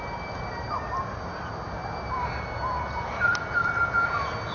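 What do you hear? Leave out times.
Radio-controlled P-51 Mustang model plane flying at a distance: a steady faint motor drone with a thin whine that shifts slightly in pitch, over low outdoor rumble.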